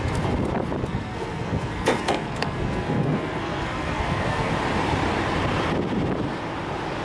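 Steady running noise of idling diesel trucks at a fuel island, with a light sharp click about two seconds in.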